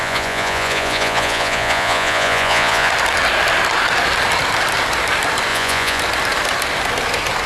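HO scale model freight cars rolling past on the track: a steady rattling whir of small wheels with many light ticking clicks, growing louder as the cars pass close and easing off near the end.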